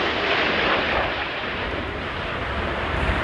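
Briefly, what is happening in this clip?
Airbus A380-841's four Rolls-Royce Trent 970 turbofans on final approach, a jet engine noise that swells as the airliner passes close by.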